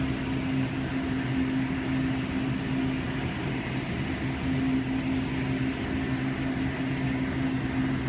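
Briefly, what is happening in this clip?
Twin jet-cook steam infusion heads injecting steam into water in a 1500-litre process vessel: a steady rushing noise with an even low hum. The steam is condensing into the water and heating it.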